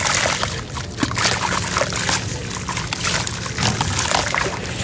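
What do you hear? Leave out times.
Wet sand-cement chunks crumbled by hand in a tub of water: irregular gritty crunching and crackling, with splashing and grit trickling and pouring into the water.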